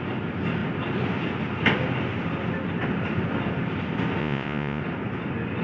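Steady rumble of a vehicle in motion, heard from on board, with one sharp click about one and a half seconds in.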